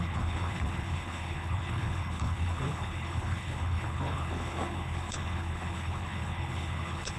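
Computer keyboard typing lightly over the first few seconds, then two sharp mouse clicks about two seconds apart. A steady low hum runs underneath.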